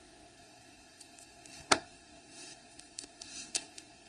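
Small clicks and handling noise from the test-lead clips as a resistor is unclipped, with one sharp click about two seconds in.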